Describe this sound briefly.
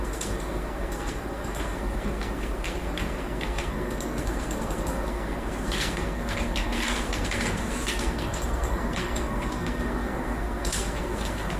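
Computer keyboard and mouse clicking.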